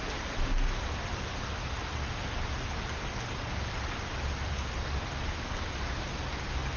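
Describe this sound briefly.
Steady rain falling on grass, with single drops heard close to the microphone and a low rumble coming and going underneath.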